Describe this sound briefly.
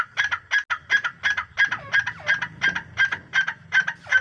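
Recorded teetar (francolin) call played as a decoy to lure partridges to the net.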